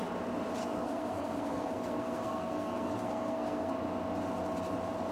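Steady mechanical hum of running lab equipment, with a constant mid-pitched whine over an even hiss, and a few faint light ticks.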